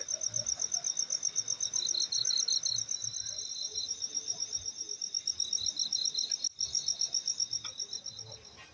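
Crickets chirping at night: a steady, rapid pulsing trill, with a second, lower trill joining in twice for a couple of seconds each.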